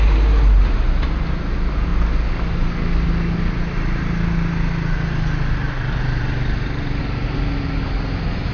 中山區成功里, Taipei City - walking on the Road
walking on the Road, Traffic Sound
Binaural recordings
Zoom H4n+ Soundman OKM II
Taipei City, Taiwan, 16 February 2014